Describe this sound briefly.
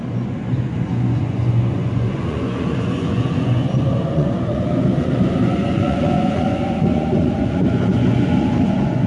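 Sydney Trains double-deck electric train pulling away, its motors whining upward in pitch over a fast clatter of wheels on the rails.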